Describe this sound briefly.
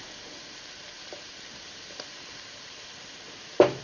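Onions, garlic and flour cooking in butter in a nonstick frying pan: a steady sizzle while a silicone spatula stirs and scrapes, with small clicks.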